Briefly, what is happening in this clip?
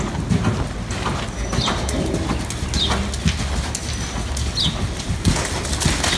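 Horse's hoofbeats on the sand footing of an indoor arena.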